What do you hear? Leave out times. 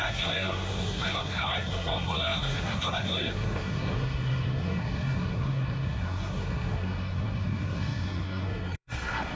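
A river passenger boat's engine running steadily with a loud low drone.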